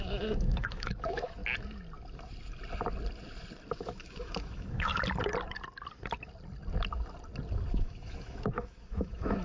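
Swimming with a submerged action camera: muffled underwater gurgling and sloshing of moving water with irregular knocks, and a louder rush of water about five seconds in as the camera nears the surface.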